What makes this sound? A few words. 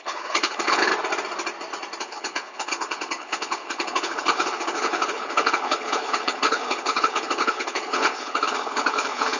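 outboard motor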